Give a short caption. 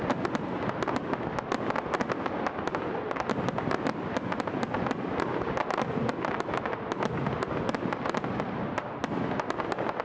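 Fireworks display: a dense, unbroken barrage of bangs and crackling from aerial shells and rising comets, many reports overlapping with no pause.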